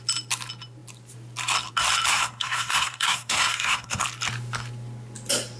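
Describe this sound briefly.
Homemade granola clusters dropping into a glass bowl, a quick run of light clinks ringing on the glass.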